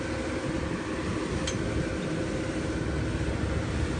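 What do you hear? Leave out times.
Rigid inflatable dive boat under way at speed: its 250 hp outboard motor runs with a steady drone over the rumble of wind and water rushing past the hull.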